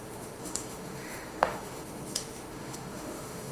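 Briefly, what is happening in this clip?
Crayon scribbling softly on paper in quick strokes, with a few light clicks.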